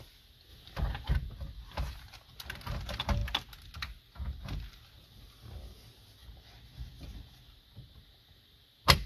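Gloved hands fitting a large touchscreen head unit onto its dash mounting bracket: irregular plastic knocks, rubbing and handling clicks, with a single sharp click near the end.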